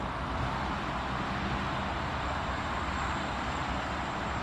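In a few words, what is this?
siren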